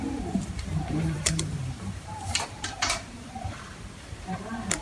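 A few sharp, scattered clicks over a faint murmur of voices.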